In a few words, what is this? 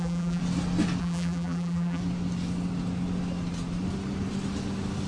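bus engine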